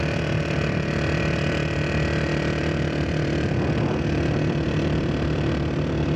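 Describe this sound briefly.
Motorcycle engine running steadily while riding along a mountain highway.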